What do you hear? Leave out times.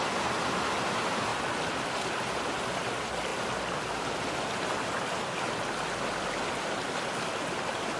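A fast river rushing and churning in white-water rapids over large rounded granite boulders.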